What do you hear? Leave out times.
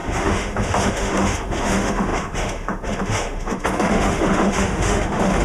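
A wheeled dust-collector cart being rolled across a concrete shop floor.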